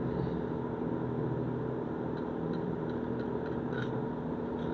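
Steady hum of a stick welding machine, with a few faint ticks and a brief crackle about four seconds in as the 7018 electrode strikes an arc.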